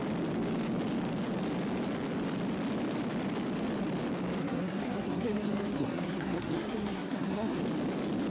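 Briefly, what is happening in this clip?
Steady wind roar buffeting the camera microphone of a motorcycle at highway speed, with the Triumph Trident 660's three-cylinder engine running at a constant cruise underneath.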